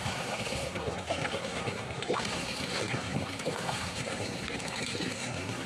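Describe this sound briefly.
Shallow muddy water sloshing and splashing as hands grope through it, with small scattered drips and splashes.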